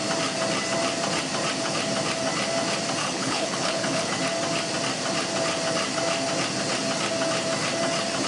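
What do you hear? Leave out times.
High-speed band saw of a paper napkin cutting machine running continuously: a steady hissing whir with a constant whine, unbroken.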